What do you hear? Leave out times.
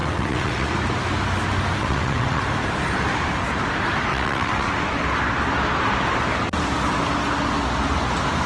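Steady road traffic noise: car engines humming and tyres running on a city road, with no single vehicle standing out.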